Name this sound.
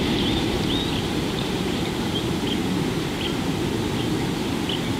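bird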